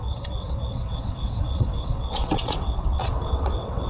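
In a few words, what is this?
insect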